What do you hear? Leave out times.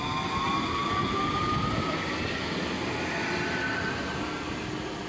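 Alstom RegioCitadis tram pulling away and accelerating past.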